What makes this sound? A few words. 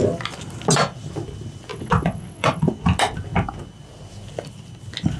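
handling noise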